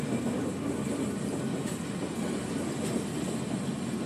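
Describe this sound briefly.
A train running with a steady rumble, and now and then a faint click of camera shutters.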